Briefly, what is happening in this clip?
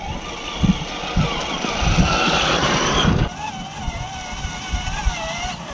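Electric motor and gear whine of a scale RC rock-crawler truck, rising and falling in pitch with the throttle as it crawls over rocks. Low bumps and rumbles come through underneath.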